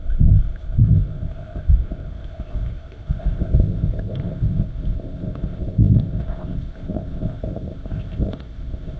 Lithuania, Mindunai, wooden footbridge
contact microphones placed between the planks of wooden footbridge
July 2014